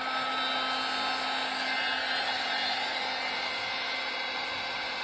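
Milwaukee M18 cordless heat gun running steadily, its fan blowing hot air with an even hum onto a decal to soften the glue.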